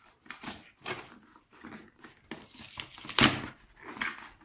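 Parcel packaging being torn open and crumpled by hand, in a string of uneven rips and rustles, the loudest rip about three and a half seconds in.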